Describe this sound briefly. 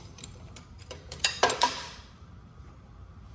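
Hand wrenches working the bolts on a Ford 7600 tractor's draft cover: irregular ratchet clicks and steel tools knocking on metal.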